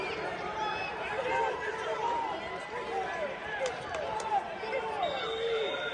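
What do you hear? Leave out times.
Crowd babble of many overlapping voices, spectators and coaches calling out at a wrestling meet over a steady crowd murmur.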